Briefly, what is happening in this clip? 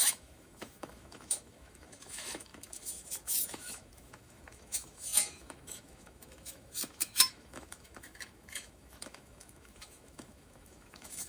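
Scattered scrapes, rustles and light clicks as split kindling and the thin metal panels of a kindling stove are handled and set out.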